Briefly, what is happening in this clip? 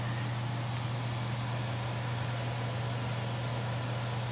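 Steady low hum with no breaks or changes.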